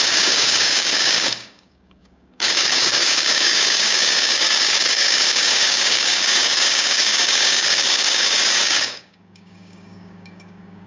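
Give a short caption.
Dry biscuits clattering as they are tipped into a plastic chopper bowl.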